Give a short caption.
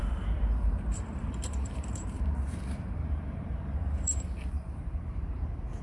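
Small metal figurines clinking against each other as they are picked up and handled: a few light clicks.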